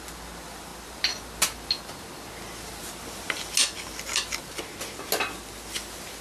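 Scattered light metallic clinks and taps as hand tools and bearing parts knock against the crankshaft and main bearing caps of a Daewoo Lanos engine block during teardown. The sharpest clink comes near the middle.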